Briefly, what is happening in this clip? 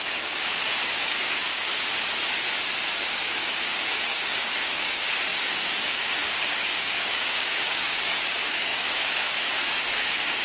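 Waterfall pouring down a rock face: a steady, loud rush of falling water, heaviest in the hiss.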